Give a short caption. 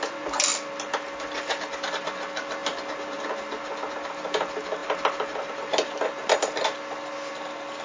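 Screwdriver and hands working a light switch out of its metal wall box: scattered clicks, taps and small metal scrapes from the screws, cover plate and switch yoke.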